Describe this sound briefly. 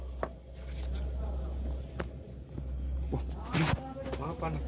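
Idling truck diesel engine giving a steady low rumble, with a few sharp knocks from the camera being handled and bumped.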